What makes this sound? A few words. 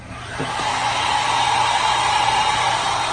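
heat gun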